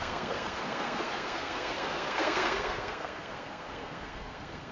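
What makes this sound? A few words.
ocean waves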